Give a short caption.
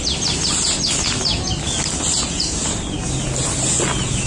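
Small birds chirping.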